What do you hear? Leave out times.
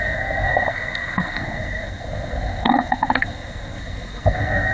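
Muffled underwater ambience picked up by a camera beneath the sea surface, with a faint hum that comes and goes and scattered faint clicks.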